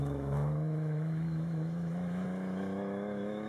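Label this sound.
rally car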